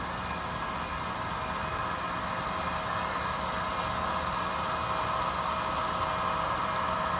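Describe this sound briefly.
Diesel locomotive engine running steadily, slowly getting louder.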